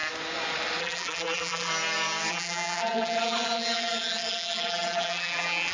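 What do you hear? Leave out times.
Small two-stroke pocketbike engines buzzing around a race circuit, several at once. Their pitch keeps rising under throttle and dropping off into the corners.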